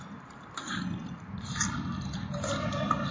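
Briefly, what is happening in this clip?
Raw chicken pieces being mixed by hand with a wet lemon-juice and spice marinade in a steel bowl: faint wet squelching with small irregular clicks, over a steady low hum.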